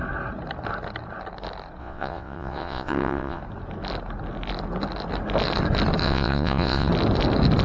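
Wind buffeting the microphone of a camera riding on a moving bicycle, over road and tyre noise. There is a single sharp knock about three seconds in, and the wind grows louder over the last few seconds.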